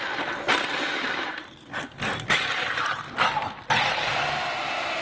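DeWalt D25313K SDS-plus rotary hammer turning a diamond core bit in a concrete wall, run in short stop-start bursts, then steadily from about four seconds in. The bit is about half an inch from breaking through the wall.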